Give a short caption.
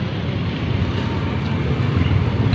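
Busy street traffic.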